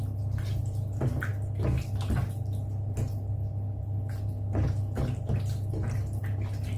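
Wet squelching as a hand squeezes and turns raw chicken wings in a bowl of marinade sauce, in scattered short squishes. A steady low hum runs underneath.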